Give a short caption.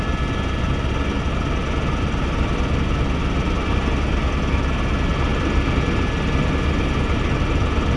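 Helicopter in flight heard from inside the cabin: a steady drone of rotor and turbine noise, heaviest in the low end.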